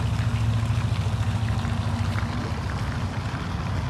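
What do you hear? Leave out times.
Steady noise of running water, like a trickle or pour.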